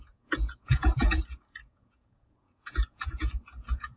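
Typing on a computer keyboard: a quick run of keystrokes, a pause of about a second, then another run of keystrokes.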